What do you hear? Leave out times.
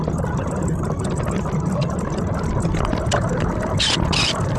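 Building-site noise: a steady mechanical hum with scattered knocks and taps.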